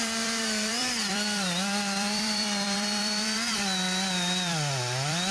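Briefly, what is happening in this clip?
Two-stroke chainsaw running at high throttle while cutting through a thick tree trunk. Its engine pitch sags and recovers again and again as the chain bites into the wood.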